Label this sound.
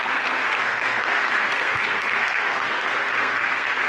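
applause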